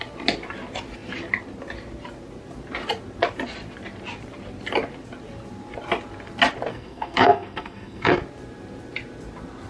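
Clear plastic clamshell packaging being handled and opened: scattered irregular clicks and taps, with the loudest clacks about seven and eight seconds in.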